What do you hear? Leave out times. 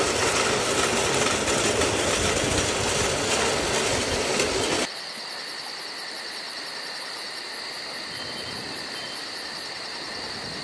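Pedal-powered rail bike rolling along old steel rails.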